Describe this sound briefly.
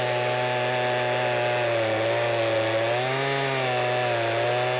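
Gas chainsaw ripping an elm log lengthwise along the grain, its engine at high speed with the pitch dipping and recovering under load.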